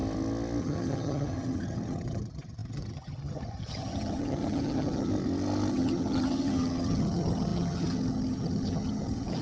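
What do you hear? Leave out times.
Small engine of a homemade two-wheel-drive motorcycle running under load as it pushes through shallow water, its pitch rising and falling with the throttle.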